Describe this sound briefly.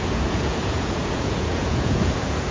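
Ocean surf from a storm swell breaking and washing in, a steady rush of noise with no letup.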